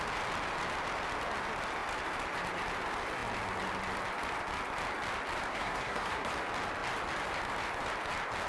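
Congregation applauding steadily, many hands clapping at once.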